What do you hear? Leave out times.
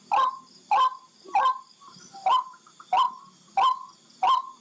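White-breasted waterhen calling.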